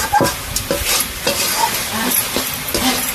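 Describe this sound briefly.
A metal spatula stirs and scrapes a sticky coconut, peanut and sugar filling around a metal kadhai, with irregular scrapes and clicks against the pan. This is the sweet stuffing for suji kakara pitha being cooked down.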